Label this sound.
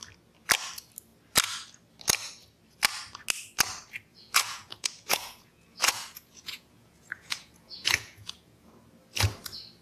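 slime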